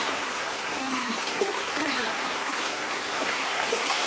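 Shallow stream running steadily over rocks, with water splashing as a person wades through it near the end.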